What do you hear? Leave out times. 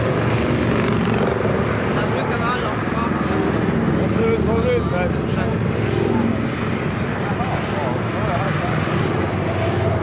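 A long procession of motorcycles riding past one after another, their engines making a steady, loud drone, with people talking nearby.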